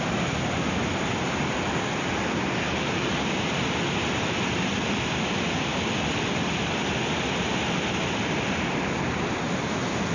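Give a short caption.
Steady rush of flowing water, an even hiss that stays level throughout.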